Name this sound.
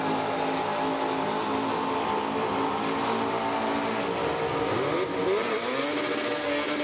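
engine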